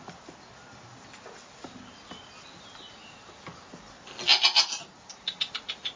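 A goat bleating: one loud, quickly wavering bleat a little past halfway, followed by a thinner run of quick pulsing notes.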